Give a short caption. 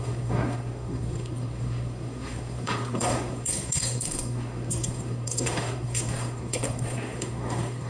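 Metal serving utensils clinking and scraping against a metal baking tray and a ceramic plate as baked spaghetti squash is scooped out and served, with scattered sharp clinks.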